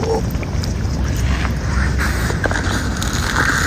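Mute swan dabbling its bill in shallow water: small splashes and clicks of water over a steady low rumble of wind on the microphone.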